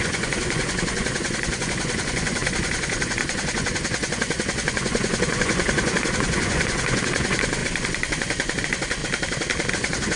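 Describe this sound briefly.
Helicopter in flight heard from on board: a steady, rapid rotor chop with engine noise.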